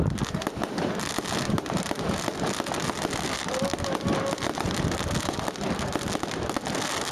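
Aerial fireworks display: a dense, continuous run of sharp bangs and crackling from many shells bursting in quick succession.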